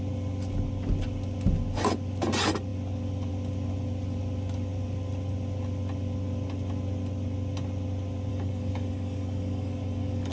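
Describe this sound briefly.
Steady mechanical hum from running equipment.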